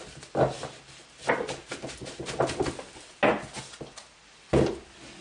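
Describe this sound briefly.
A deck of tarot cards being shuffled by hand.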